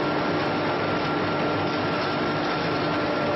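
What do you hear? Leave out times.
Vertical sawdust pellet mill running.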